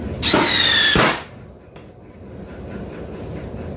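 DeWalt DCF850 brushless impact driver on speed 2 driving a screw into soft wood: one short run of about a second, its whine falling slightly in pitch, then stopping sharply.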